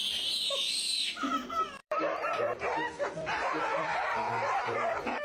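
A baby's high squealing laugh. After a short break, a pack of dogs whining and yelping over one another, with laughter mixed in. Near the end a husky starts a long, steady howl.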